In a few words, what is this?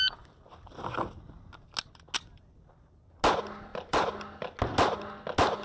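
pistol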